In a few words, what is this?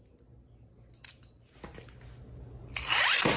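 spinning top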